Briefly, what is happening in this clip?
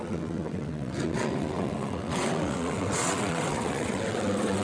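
Hobby stock dirt-track race cars running hard through a turn, the engine noise steady and loud.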